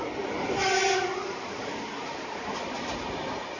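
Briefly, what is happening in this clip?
Mumbai suburban local EMU train arriving at a platform.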